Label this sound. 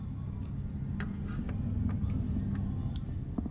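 vehicle engine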